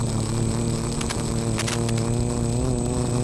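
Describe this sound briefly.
Brushless motors and propellers of a small quadcopter (Turnigy Aerodrive SK3 2822-1275 motors with 8045 props) humming steadily in flight, heard through an onboard microphone, the pitch wavering slightly.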